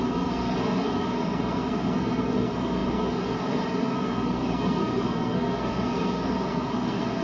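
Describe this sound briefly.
Truck-mounted Tarrant leaf vacuum unit running with a steady, even drone, heard through window glass.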